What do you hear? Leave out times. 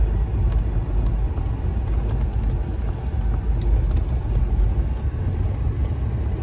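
Cabin sound of a 1992 Cadillac Brougham under way: the V8 engine and road noise make a steady low rumble.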